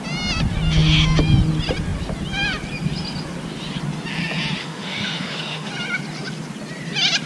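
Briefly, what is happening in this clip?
Wild birds calling around the water: many short, high chirps and whistled notes overlapping.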